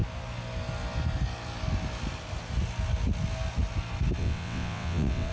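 Wind buffeting a phone microphone in irregular gusts, over a steady drone of a distant engine.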